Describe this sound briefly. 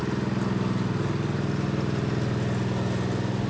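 Small gasoline engine of a walk-behind lawn renovation machine running steadily under load as it roughs up the turf.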